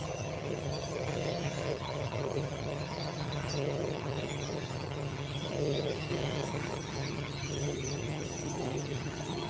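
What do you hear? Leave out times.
A large flock of starlings chattering from a roost tree: a dense, continuous mass of overlapping chirps and whistles, over a steady low rumble.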